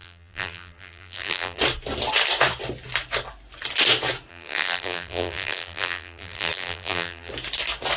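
Thick, glossy slime being squeezed and kneaded by hand, giving irregular sticky squelches, crackles and pops of trapped air. It starts about half a second in, and from the middle on the loudest pops come roughly once a second.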